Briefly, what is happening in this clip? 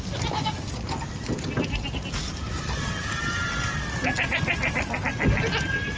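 Goat kids bleating, several wavering bleats one after another from different animals.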